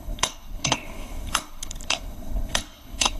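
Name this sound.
hammer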